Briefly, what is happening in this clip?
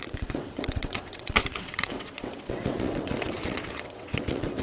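Airsoft guns firing.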